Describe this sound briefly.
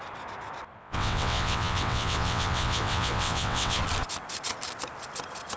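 A large knife blade sawing back and forth through a thick rope.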